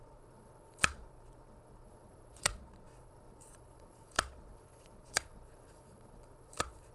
Sound effects > Objects / House appliances
COMCell-Blue Snowball Microphone T Mobile Wing Smartphone, Sliding On, Off Nicholas Judy TDC
An old T-Mobile wing smartphone sliding open and closed.
Blue-brand, Blue-Snowball, close, foley, old, open, slide, t-mobile, wing